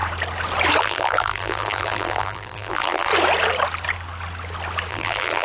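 Sea water lapping and splashing in three soft washes about two seconds apart, over a low steady hum.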